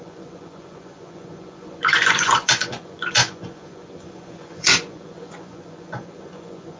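Watercolour brush swished in a jar of rinse water for about half a second, followed by a few sharp taps, the loudest about four and a half seconds in.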